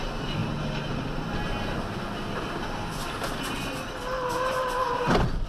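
Steady engine and road noise inside a moving propane bobtail truck's cab. A held note sounds for about a second from roughly three and a half seconds in, then a sharp thump comes as an oncoming pickup's trailer passes close alongside.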